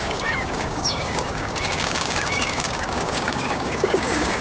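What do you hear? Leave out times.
Birds calling: a long run of short, quick chirps repeating over a steady background noise.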